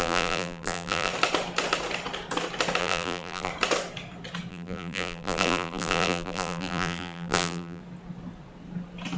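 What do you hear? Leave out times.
Fast typing on a computer keyboard: dense runs of key clicks in bursts.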